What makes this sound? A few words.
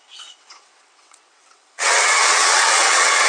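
hair dryer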